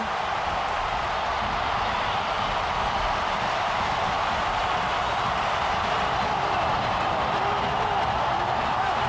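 Large stadium crowd cheering a last-minute equalizing goal, a steady wall of noise that swells a little in the second half.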